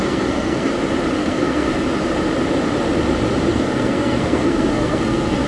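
Water boiling: a steady, unbroken bubbling.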